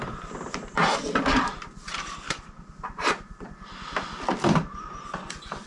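Plastic Transformers action figure being handled and posed: scattered sharp plastic clicks and light knocks over faint handling rustle.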